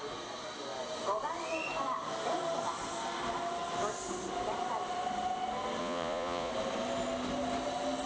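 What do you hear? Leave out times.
A red Meitetsu electric express train pulls away from the platform. Its motors whine and rise in pitch as it picks up speed, and its wheels clatter in a string of clicks over the rail joints.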